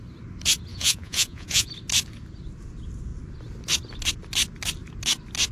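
Thumb rubbing dirt off a freshly dug 1964 silver Washington quarter held in the palm: short dry scraping strokes, about three a second, with a pause around the middle.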